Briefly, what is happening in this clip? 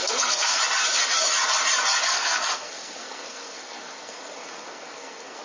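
Liquid poured into hot pork fat and sofrito in a metal pan, hissing into a loud sizzle while a metal spoon stirs and scrapes the pan bottom.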